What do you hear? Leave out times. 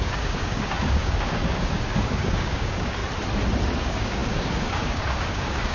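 Heavy rain falling steadily on a motor grader's cab roof and windows, heard from inside the closed cab.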